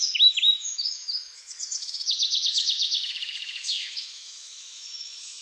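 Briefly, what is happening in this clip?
Birdsong.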